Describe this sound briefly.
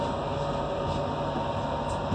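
Steady hum and rushing noise inside an air-conditioned railway coach, with a few isolated clicks.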